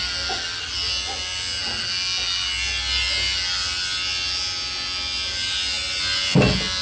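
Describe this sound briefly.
Electric hair clippers running with a steady buzz as they shave a German Shepherd's coat.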